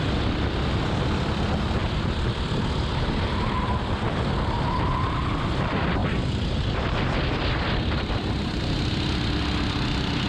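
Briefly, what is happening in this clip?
Racing kart engine running at speed under a loud, steady rush of noise.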